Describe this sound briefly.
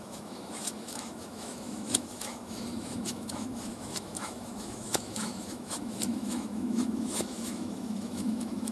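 Fallkniven Idun knife shaving thin curls down a wooden stick to make a feather stick: a long run of short, dry scrapes and clicks.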